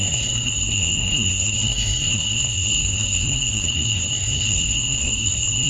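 A steady chorus of crickets at night: a continuous high-pitched trilling that does not change, over a faint low rumble.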